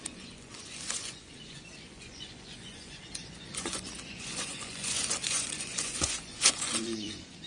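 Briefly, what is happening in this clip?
Scattered clicks and rustles as a cardboard milk carton with a plastic cap is handled.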